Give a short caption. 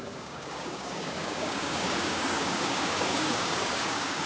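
Seiche waves set off by a distant earthquake surging and sloshing through a narrow rock-walled pool, the water crashing and bouncing off the rock walls.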